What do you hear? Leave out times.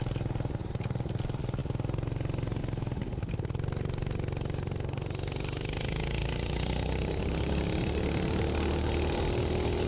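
Mini bike's 5 hp Honda single-cylinder engine at full throttle on a top-speed run.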